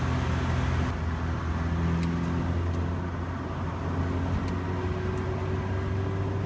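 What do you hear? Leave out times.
Car engine and road noise heard from inside the cabin while driving on an open road: a steady drone whose pitch shifts a few times as the revs change.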